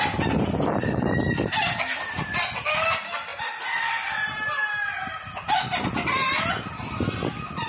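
A large flock of chickens clucking, with roosters crowing in long, overlapping calls, several at once. A low rumble runs under the first couple of seconds.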